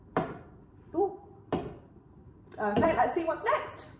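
A woman's voice: a few short separate sounds early on, then about a second of speech near the end.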